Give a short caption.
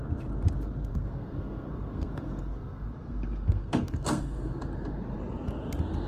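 Cabin of a Mercedes-Benz OC500LE bus on the move.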